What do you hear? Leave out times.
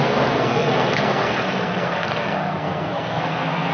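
A pack of hobby stock race cars' engines running hard together on the oval.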